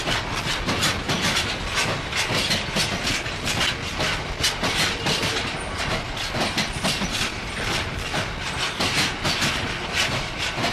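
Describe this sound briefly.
A train of IIA-D biomass bogie hopper wagons rolls past close by, its wheels clicking steadily over the rail joints with a continuous rumble.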